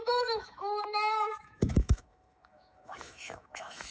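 A child's voice making drawn-out wordless vocal sounds, then three sharp knocks close together about two seconds in, louder than the voice, followed by faint low noises.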